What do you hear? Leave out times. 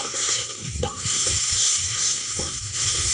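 Chopped onions, tomatoes and green chillies sizzling in hot oil in a steel pot.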